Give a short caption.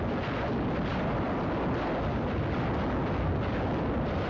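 A salvo of rockets firing from a truck-mounted launcher rack.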